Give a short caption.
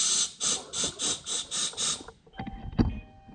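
Compressed-air blow gun hissing as it blows debris out of a jet ski's pump and ride-plate area. It gives one long blast.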